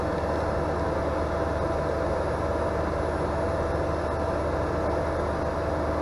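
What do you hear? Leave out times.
Cessna 208 Caravan's Pratt & Whitney PT6A turboprop engine and propeller running steadily at low power as the aircraft rolls on the ground: an even drone with a constant whine and a low hum beneath it.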